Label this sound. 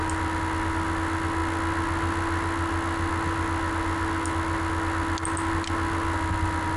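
computer mouse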